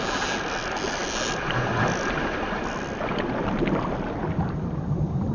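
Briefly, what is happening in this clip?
Steady rushing water noise heard underwater, a low even wash with a few faint ticks.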